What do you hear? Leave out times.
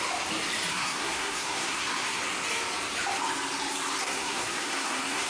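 Hot-spring water pouring steadily into a bath, a continuous rush and splash of flowing water.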